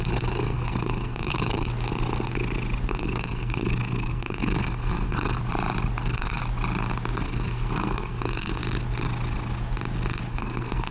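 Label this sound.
cat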